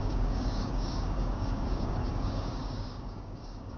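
Pencil scratching on paper in short sketching strokes, thinning out about three seconds in.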